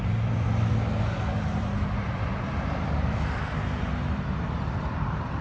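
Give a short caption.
Road traffic running steadily.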